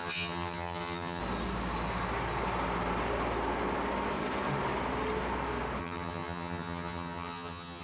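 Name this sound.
tools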